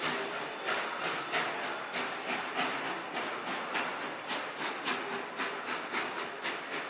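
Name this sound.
steam locomotive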